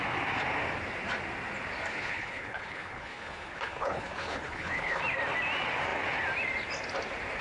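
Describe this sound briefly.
Birds chirping in short bursts, with scattered small clicks and taps from hands working at the car's front grille and its screws.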